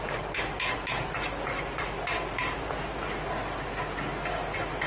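A bamboo gata-gata stirrer knocking and scraping against a clay sempe bowl as thick, nearly finished papeda (sago starch in hot water) is stirred round. It makes irregular sharp clicks, two or three a second, louder in the first half.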